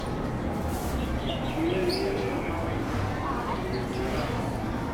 Jardín Allende, Obregon, León, Gto., Mexico - Mercado tianguis del Barrio o centro comercial Allende y jardín.
Walking around the market, tianguis and plaza Jardín Allende.
It was a Tuesday, day that the tianguis is working together to the market that works every day.
There are many businesses like a tortilla, butcher, fruit shops, and also clothes, stamen, dolls stands, and people. And much more.
I made this recording on February 18th, 2020, at 2:38 p.m.
I used a Tascam DR-05X with its built-in microphones and a Tascam WS-11 windshield.
Original Recording:
Type: Stereo
Paseando por el mercado, tianguis y plaza de Jardín Allende.
Fue un martes, día en que el tianguis está trabajando junto al mercado que está todos los días.
Hay muchos negocios como tortillería, carnicería, frutería, y también puestos de ropa, de muñecas, de estambre y mucha gente. Y mucho más.
Esta grabación la hice el 18 de febrero 2020 a las 14:38 horas.
Guanajuato, México, 18 February